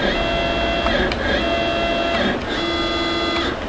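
CNC mill's stepper motors whining as the X axis is jogged at slow jog speed, in three separate moves of about a second each that start and stop. Each move holds a steady high whine with several overtones.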